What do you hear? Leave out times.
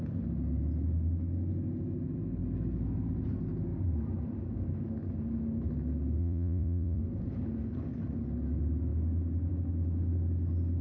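Bus engine running while the bus is under way: a loud, steady low rumble whose pitch rises and falls again and again as it pulls away and eases off.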